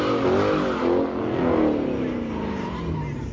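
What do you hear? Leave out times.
Dodge Challenger's engine revving hard in repeated rises and falls as the car drifts with its rear tyres spinning.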